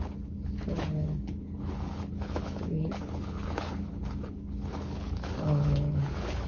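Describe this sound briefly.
Plastic treat bags and snack wrappers crinkling and rustling as they are handled and sorted, over a steady low hum.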